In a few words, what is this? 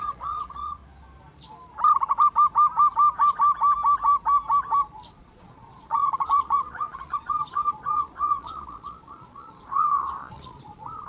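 zebra dove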